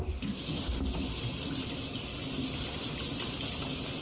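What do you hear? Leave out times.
A few sharp knocks.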